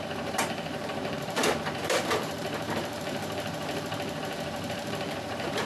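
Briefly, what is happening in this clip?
A steady machine hum with several held tones throughout.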